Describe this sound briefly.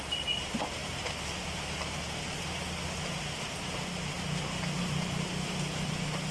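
Steady rain falling on and around a corrugated metal roof, an even hiss throughout, with a low hum that comes and goes underneath.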